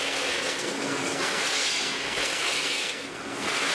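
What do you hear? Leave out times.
Multihead combination weigher running with ravioli: a steady rush of pasta pieces sliding over the vibrating stainless pans and tumbling through the weigh buckets, over a steady machine hum.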